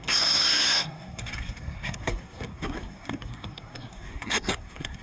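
Cordless drill/driver whirring briefly from about a third of a second to a second in, backing out the screws of a plastic modular circuit breaker's housing. After that come scattered small clicks of the screws and plastic case being handled.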